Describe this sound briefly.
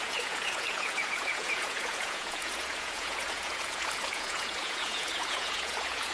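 Steady rushing background noise, unchanging throughout.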